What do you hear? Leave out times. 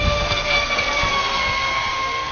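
Electric motor whine of an RC F1 catamaran powerboat with a 3674 2200kv brushless motor running at speed.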